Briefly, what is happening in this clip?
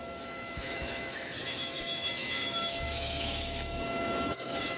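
Table saw running with a steady whine while its blade trims the edges of a slotted mahogany trivet.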